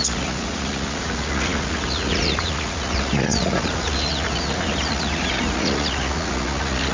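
A young African bush elephant splashing in shallow river water, loudest once about three seconds in. Many small birds chirp throughout, over a steady low hum.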